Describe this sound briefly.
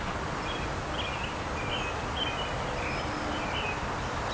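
Mallard ducklings peeping: quick runs of short, high calls, repeated on and off, over a steady background hiss.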